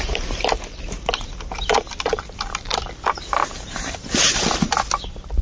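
A cat chewing and smacking on food: a run of short, irregular clicks and smacks.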